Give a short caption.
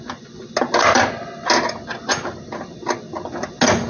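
Irregular metallic clicks and knocks from an air fryer's rotisserie spit and its drive.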